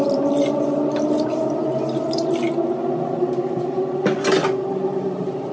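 A ladle stirring liquid in a pot, with light knocks against the pot, then a glass lid set down on the pot with a clink near the end. A steady hum runs underneath.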